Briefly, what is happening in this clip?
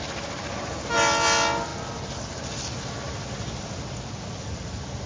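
Train running with a steady low rumble.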